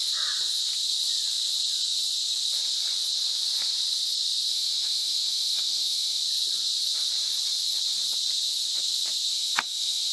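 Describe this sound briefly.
Loud, steady high-pitched drone of an insect chorus.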